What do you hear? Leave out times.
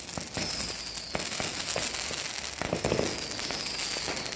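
Many fireworks and firecrackers going off at once.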